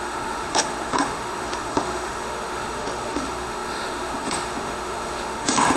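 Hard plastic clicks and knocks as a J-hook action-camera mount is pushed and snapped onto a helmet chin-mount strap's mount: a handful of separate clicks, the loudest a quick cluster near the end.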